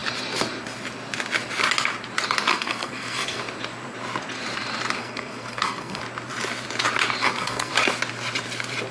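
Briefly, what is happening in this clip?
Clear plastic folder pocket crinkling and rustling as paper cards and sticker sheets are slid in and shifted about inside it, with irregular small clicks and taps.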